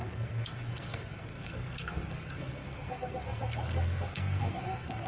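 Close-up eating sounds: wet chewing and mouth clicks while fingers mix rice on a steel plate, with a few sharp clicks scattered through and a steady low hum beneath.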